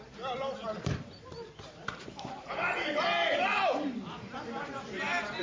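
A football kicked hard, one sharp thump about half a second in, followed by voices calling out across the pitch.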